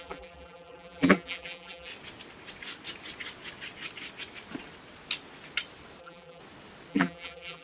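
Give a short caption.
Quick, even strokes of a slicker brush raking through a West Highland White Terrier's harsh coat, coming in runs, with several sharp knocks in between.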